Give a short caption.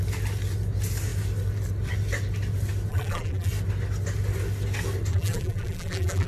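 A steady low hum throughout, with soft, irregular squishing and slapping of shaggy flour-and-water pizza dough being mixed by hand in a glass bowl.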